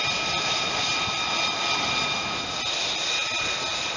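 F-35C jet engine running with a steady whine made of several high tones over a rushing hiss; the hiss grows brighter about three seconds in.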